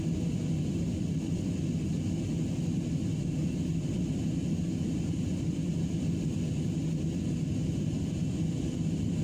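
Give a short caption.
Steady cabin noise of a jet airliner in flight: a low rumble from the engines and rushing air.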